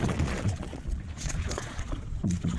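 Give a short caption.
A hooked fish thrashing and splashing at the water's surface as it is reeled up to the side of a boat.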